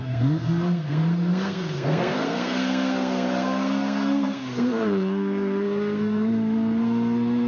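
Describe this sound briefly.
Opel rally car engines driven hard on a stage, several cars one after another. The engine note climbs sharply, drops at each gear change or lift and climbs again.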